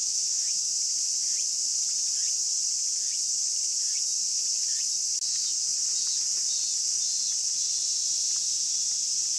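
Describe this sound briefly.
Cicadas buzzing in a dense, steady chorus that never breaks.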